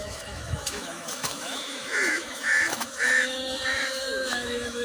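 A crow cawing faintly: four short calls in a row, about half a second apart.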